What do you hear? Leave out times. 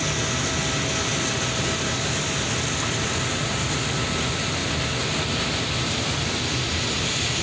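Asphalt mixing plant running: a steady, loud industrial roar from the rotary drum dryer and its machinery, with a faint steady whine on top.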